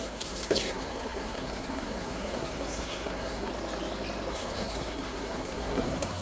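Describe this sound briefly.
Mistletoe sprigs rustling and crackling as they are handled.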